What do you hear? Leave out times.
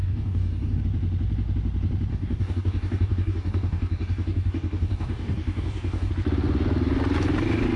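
Motorcycle engine running steadily at low revs.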